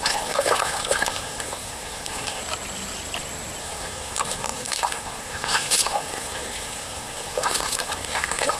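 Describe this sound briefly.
Hands sloshing and splashing in shallow muddy water, in short irregular bursts, as they grope through the mud for fish.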